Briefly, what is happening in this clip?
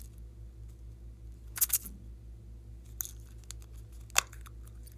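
Scattered sharp clicks and taps of small plastic makeup cases being opened and handled.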